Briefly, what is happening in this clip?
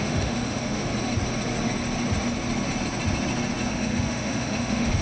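Workshop machinery running steadily: a continuous mechanical clatter with a steady hum and whine.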